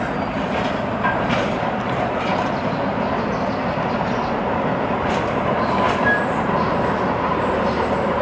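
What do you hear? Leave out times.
TriMet MAX light-rail train approaching on curved street track, growing steadily louder.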